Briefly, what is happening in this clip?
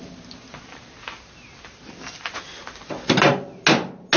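Sharp knocks on the Triumph Spitfire's fuel tank and fuel line fitting while a stuck fuel line is worked free. A few scattered knocks come first.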